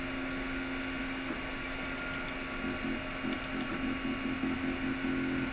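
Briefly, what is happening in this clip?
Anet A8 3D printer printing: its stepper motors whine in pulsing runs that come and go as the print head traces the part, over the steady hum of its cooling fan.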